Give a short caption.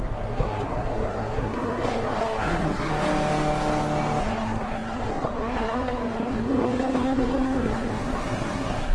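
Racing car engines running hard on a circuit, several cars passing one after another, the pitch rising and stepping down as they accelerate and change gear.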